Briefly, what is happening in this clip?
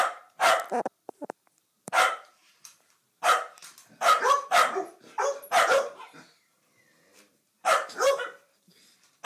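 A dog barking repeatedly at a remote-control toy car. The barks are short and sharp and come in bouts of several, with short pauses between the bouts.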